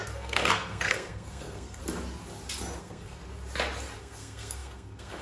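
Scrub pad rubbing on wet, soapy ceramic wall tiles: a few short rough scrubbing strokes, over a steady low hum.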